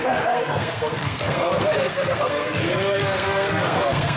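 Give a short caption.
Many voices chattering at once in a large, echoing sports hall, with balls bouncing and thudding on the hard floor at irregular moments.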